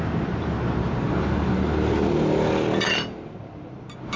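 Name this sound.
scooter engine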